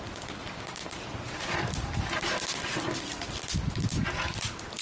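Small fire of dry grass and twigs crackling, with many sharp irregular pops and snaps as the kindling catches. A few low puffs of sound come around four seconds in.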